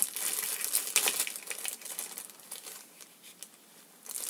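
Crinkly packaging being handled: faint, irregular crackling that dies away in the middle and starts again near the end.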